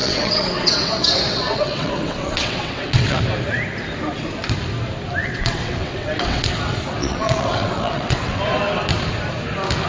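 Volleyballs bouncing on a hardwood gym floor, with short sneaker squeaks and players' voices chattering in the background.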